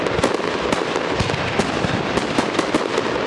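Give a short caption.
Fireworks display: aerial shells bursting in a continuous barrage, a dense, unbroken run of sharp bangs in quick succession.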